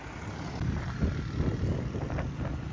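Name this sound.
vehicle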